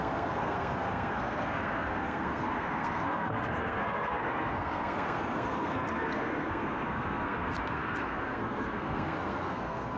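Steady outdoor background noise, an even rumble and hiss with no single sound standing out.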